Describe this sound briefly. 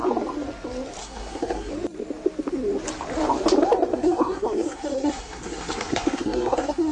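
Many domestic pigeons cooing at once, their coos overlapping without a break.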